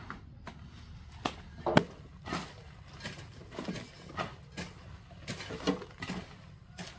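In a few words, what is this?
knocking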